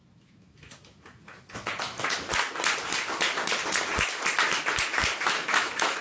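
Small audience starting to applaud: a few scattered claps about half a second in, building into steady applause about a second later.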